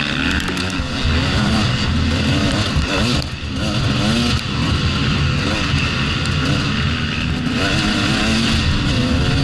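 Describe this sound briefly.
2014 KTM XC-W 250 two-stroke dirt bike engine.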